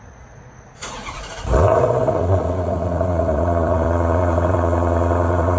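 Maserati Quattroporte 4.7 S's V8 cold-starting in Sport mode: the starter cranks briefly about a second in, the engine catches with a loud flare-up, then settles within a second into a steady high cold idle.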